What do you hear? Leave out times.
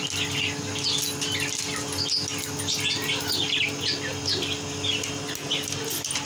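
Many small aviary birds chirping together in a dense, continuous stream of short, high calls.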